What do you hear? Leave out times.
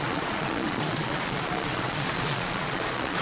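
Footsteps crunching through fresh snow on the forest floor, irregular steps in two spells.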